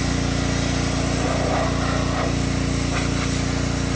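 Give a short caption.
Gas-engine pressure washer running steadily.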